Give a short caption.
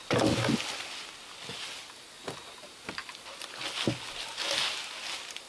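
Logs dropped onto a log pile.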